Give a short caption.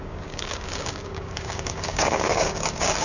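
White paper wrapping crinkling and rustling as hands pull it loose.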